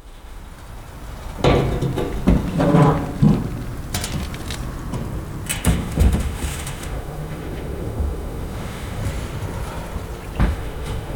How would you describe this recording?
manipulating with three garbage container lids for a short solo